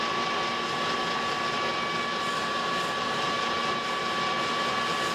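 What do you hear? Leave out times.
Colchester metal lathe, run from an inverter, spinning up.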